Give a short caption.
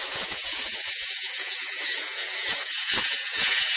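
A handheld power tool with a cleaning brush or pad running steadily against the wheel hub, making a hissing scrape with scattered ticks as it scours rust and dirt off the hub face.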